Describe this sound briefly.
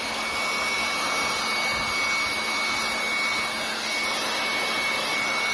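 Handheld electric air blower running at full speed, a steady high whine over rushing air, blowing carbon dust off a computer power supply's circuit board.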